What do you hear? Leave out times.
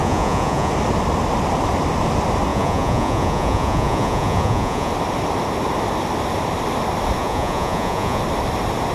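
Whitewater of a river rapid pouring over rock ledges.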